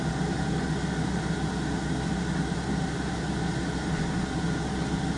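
Cosori TurboBlaze air fryer running: its fan gives a steady whir with a low hum.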